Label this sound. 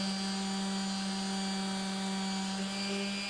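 orbital sander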